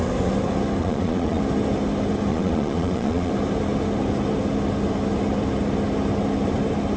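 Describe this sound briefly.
Diesel engine of a Wirtgen Vision 5100-2 tracked asphalt paver running steadily at idle.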